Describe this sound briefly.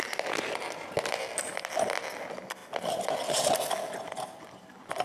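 Crisp crunching and chewing of baked clay rolls in the mouth: many sharp cracks with wet mouth sounds between them.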